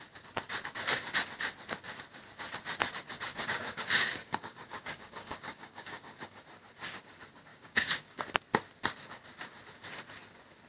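Brown colouring pencil scribbling back and forth across paper in quick, faint strokes, with louder scratches around four and eight seconds in.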